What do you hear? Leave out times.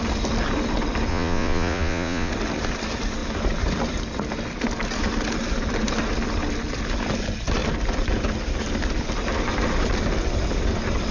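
Trek Fuel EX 8 full-suspension mountain bike ridden along a dirt trail: a steady rush of tyre and wind noise with frequent rattles and knocks from the bike over bumps.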